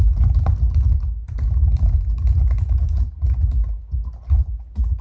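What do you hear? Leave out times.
Typing on a computer keyboard through a participant's open call microphone: dense, irregular rapid keystrokes, heavy and thudding in the low end.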